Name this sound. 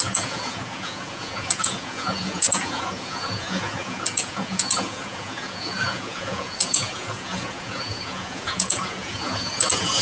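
computer mouse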